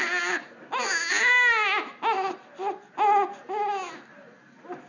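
Newborn baby crying in a series of short wails, the longest and loudest about a second in, then shorter cries that die away near the end.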